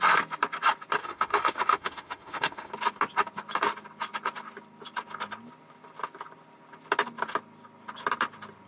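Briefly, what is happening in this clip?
A spoon stirring a soft cottage-cheese and egg filling in a ceramic bowl.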